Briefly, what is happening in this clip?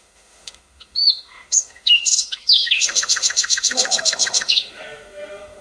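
A small bird chirping in short high calls.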